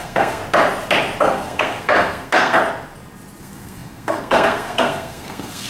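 Chalk writing on a blackboard: a run of quick taps and scrapes, about three strokes a second, with a pause of over a second midway before the strokes resume.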